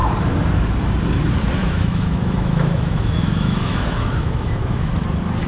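Street traffic: the small engines of motorbikes and tuk-tuks passing close by, a steady rumble.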